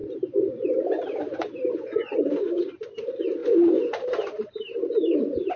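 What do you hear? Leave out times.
A flock of domestic pigeons cooing continuously, many voices overlapping into a steady low murmur, with scattered sharp clicks and rustles.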